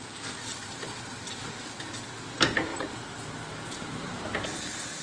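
Wooden spatula stirring basmati rice as it dry-fries in a metal pressure cooker, giving light scrapes and ticks against the pot over a faint steady sizzle-hiss. The sharpest click comes about two and a half seconds in.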